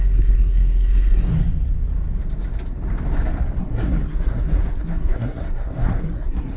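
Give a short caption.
City bus running, a steady low engine and road rumble heard from inside.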